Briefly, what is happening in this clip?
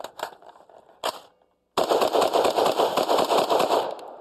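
AR-15 rifle firing a rapid string of shots.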